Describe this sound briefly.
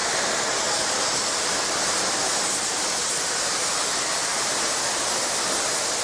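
Steam locomotive and its coaches passing along a station platform.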